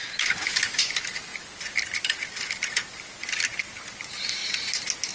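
Wire crimping pliers worked on electrical wires: a scatter of small metal clicks, ticks and rustles, with two sharper snaps, about half a second in and near the end.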